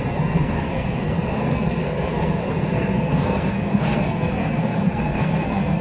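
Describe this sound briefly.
Passenger train running at speed, heard from inside a carriage with the window open: a steady rumble of wheels on the rails.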